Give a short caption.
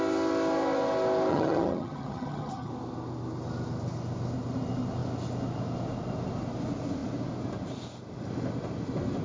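A GE ES44AC diesel locomotive sounding its horn for a grade crossing in the long-long-short-long pattern.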